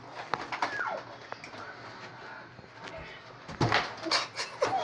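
Short high-pitched squeals from children, falling in pitch, with a cluster of sharp taps about four seconds in.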